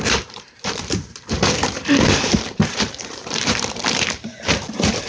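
Thin clear plastic bag being crinkled and pulled open by hand: irregular crackling rustles, loudest about two seconds in.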